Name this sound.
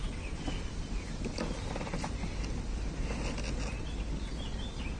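birds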